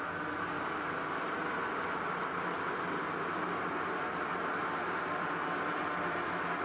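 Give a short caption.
Automatic tortilla production line running: a loud, steady mechanical noise that holds even throughout, with no starts or stops.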